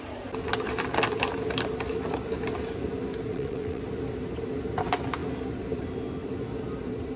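A steady appliance hum with a few light clicks and rustles while ground coffee is tipped from its bag into a glass French press. The hum fades out near the end.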